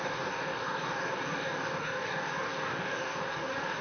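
Outboard motor's electric starter cranking the engine over steadily in a fast, even rhythm without it firing: the spark plugs are disconnected, so the motor turns over only to pump cooling water through it.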